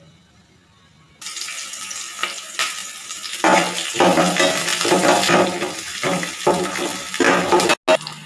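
Onions and green chillies frying in hot oil in a steel pot, a sizzling hiss that starts suddenly about a second in, with clatters as the food drops in and is stirred.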